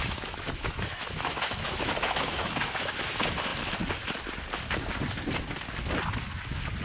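Wind rumbling and buffeting on the microphone of a horseback camera, over the irregular splashing hoofbeats of horses moving through waterlogged, flooded grass.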